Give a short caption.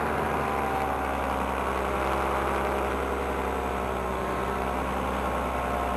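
Paramotor engine and propeller running in flight. The engine note rises and falls gently several times as the throttle is eased on and off.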